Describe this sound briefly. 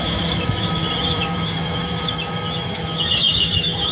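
A train at a station platform: a steady low hum under a high, wavering squeal-like tone.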